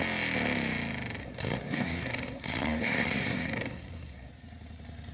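Harley-Davidson bagger's Milwaukee-Eight 107 V-twin being revved by hand on its stand: three quick throttle blips, each rising and dropping back, then settling to idle.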